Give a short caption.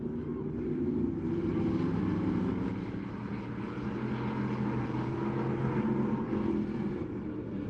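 Engines of several dirt-track racing pickup trucks running hard around the oval, their pitch rising and falling as they lap.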